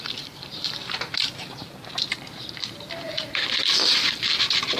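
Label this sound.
food crunching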